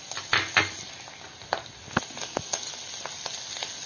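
Hot oil sizzling in a pan as a green chilli paste tempering with mustard seeds, curry leaves and spices fries, with several sharp pops and crackles in the first three seconds.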